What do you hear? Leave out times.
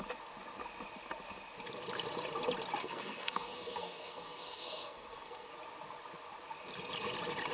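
Scuba diver breathing through a regulator underwater.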